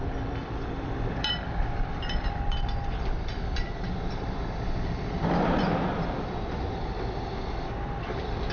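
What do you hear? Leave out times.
An engine running steadily with a low rumble and a steady hum.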